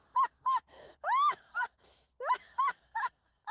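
A woman laughing hard in a run of high, squealing bursts, several rising in pitch, with gasping breaths between them.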